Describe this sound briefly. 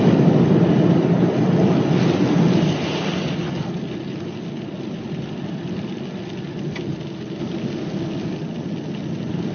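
Land Rover 4x4 driving on wet roads: the engine runs steadily under a rushing water noise.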